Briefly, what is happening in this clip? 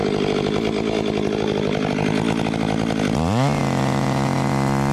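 Stihl MS 500i chainsaw running, its throttle opened and let off again and again, so the engine pitch climbs and falls about a dozen times, with steadier stretches of running between.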